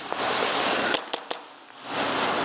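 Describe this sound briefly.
Airsoft gunfire: sharp pops in quick strings, many close together, alternating with stretches of steady noise.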